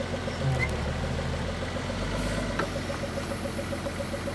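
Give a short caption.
Dantruck heavy forklift's engine running, its note shifting up and down as the truck is worked.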